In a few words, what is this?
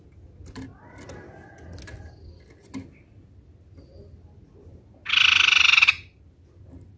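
babbler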